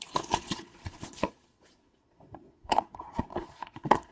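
A cardboard baseball card box being handled and opened by hand: scattered taps, scrapes and rustles of cardboard, with a short pause about halfway and a sharper click near the end.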